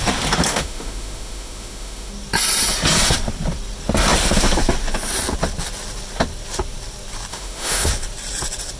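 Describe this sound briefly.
Irregular bursts of rustling, hissing noise heard from inside a car cabin, over a faint low hum.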